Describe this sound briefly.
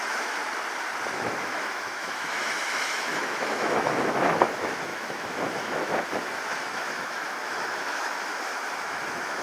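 Sea surf breaking and washing over the rocks at the foot of a cliff, swelling louder a few times, with wind buffeting the microphone.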